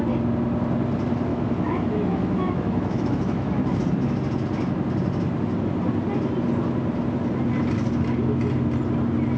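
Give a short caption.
Bus interior noise while driving: the diesel engine's steady drone with road and tyre noise.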